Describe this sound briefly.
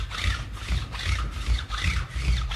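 Hands handling cardboard trading-card boxes. After a few light taps come long stretches of rapid rubbing and scraping strokes of cardboard.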